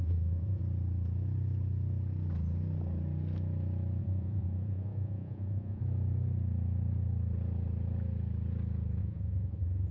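Off-road vehicle's engine running steadily on a trail, with a few sharp knocks and clatters in the first half.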